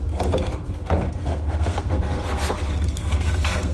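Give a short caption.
Cardboard watch boxes being handled and packed away: paper-covered card boxes sliding and scraping against each other, with repeated rustling and a couple of sharper taps as box and lid come together.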